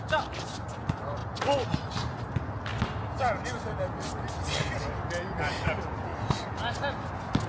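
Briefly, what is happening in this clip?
Outdoor pickup basketball game: a basketball bouncing on the hard court in sharp, scattered knocks, with players' footsteps and occasional distant shouts.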